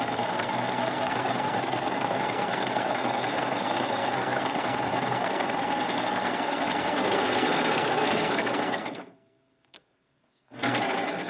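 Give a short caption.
Baby Lock Triumph serger running a narrow cover stitch to sew on knit bias binding.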